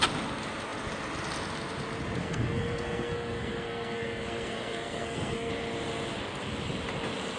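Road traffic: a car driving past, with wind on the microphone. A steady hum stands out from about two to six seconds in.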